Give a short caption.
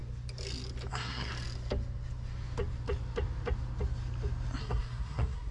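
Socket ratchet clicking as it is worked on the front wheel bearing nut, tightening it down on the spindle.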